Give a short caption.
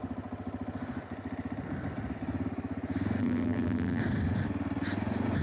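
Motorcycle engine idling with a fast, even pulse.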